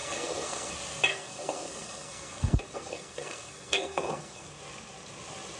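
Spoon stirring a frying onion-tomato masala with ginger-garlic paste in a pan: a steady sizzle with scrapes and a few knocks of the spoon against the pan, the loudest about two and a half seconds in.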